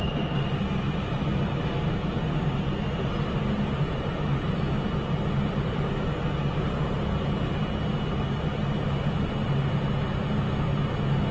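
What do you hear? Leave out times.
R42 subway car standing in a station with its onboard equipment running: a steady, loud low hum and whir with a thin high whine held above it.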